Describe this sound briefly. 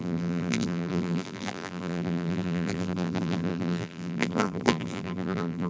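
Thread-seal (PTFE) tape being pulled off its roll and wrapped around the threads of a brass pipe fitting, heard as a few sharp crackles and clicks.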